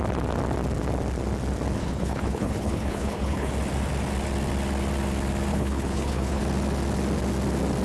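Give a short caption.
Light propeller airplane's engine running steadily, heard from inside the cabin: a low engine hum under a broad rush of air noise.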